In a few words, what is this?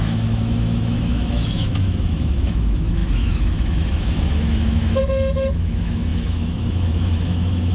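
car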